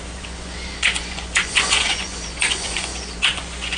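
Computer keyboard being typed on: about six separate keystrokes at an irregular pace, the first about a second in.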